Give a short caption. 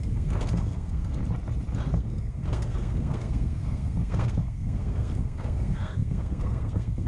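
Wind buffeting the microphone of a mountain bike's action camera on a fast descent over a dirt trail. Frequent short rattles and knocks come from the bike as it runs over the rough ground.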